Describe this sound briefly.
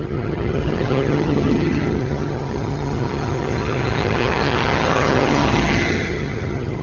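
Diesel farm tractors and cars driving past one after another, each engine swelling and fading as it goes by, with a pitch drop at each pass and tyre noise on the tarmac.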